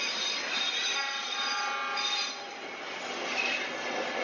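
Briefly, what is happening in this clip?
Passenger train coaches rolling past close by, their steel wheels squealing on the rails with several steady high tones over the running noise.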